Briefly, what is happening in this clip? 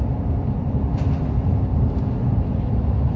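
Double-decker bus cruising at steady speed on an expressway, heard inside the cabin: a continuous low engine drone and tyre rumble, with a few brief rattles.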